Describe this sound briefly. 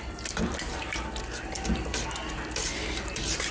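A spoon stirring thick tomato stew in a stainless steel pot, with irregular clicks and scrapes as it knocks against the pot and squishing from the stew.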